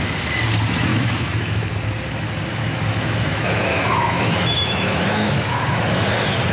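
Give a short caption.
KTM 950 Adventure motorcycle's V-twin engine running steadily: a low, even drone under a wash of noise.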